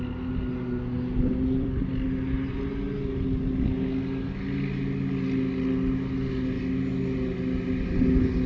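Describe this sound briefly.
New Holland self-propelled forage harvester chopping grass silage, with a Case MX135 tractor pulling the trailer alongside. A steady heavy machine drone with a held hum grows gradually louder as the machines come closer.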